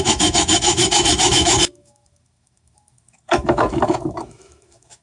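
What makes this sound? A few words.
hacksaw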